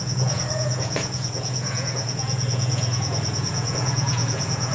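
A cricket chirping in a steady, evenly pulsed high trill over a low steady hum, with a few faint chalk taps and scratches on a blackboard as words are written.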